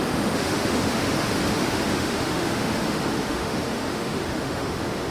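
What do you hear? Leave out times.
Wind blowing through forest trees.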